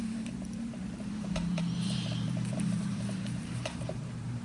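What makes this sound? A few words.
crystals and tools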